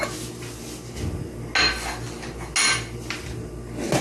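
Glass bowls and a wooden spoon clinking and knocking as chopped cucumber is tipped and scraped from a small glass bowl into a large glass mixing bowl. There are a few sharp clinks and knocks, and the loudest comes near the three-second mark.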